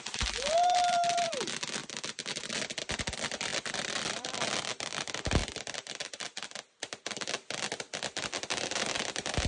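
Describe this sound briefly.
Ground fountain firework spraying sparks with a dense, continuous crackle of tiny pops, and a few deeper pops among them.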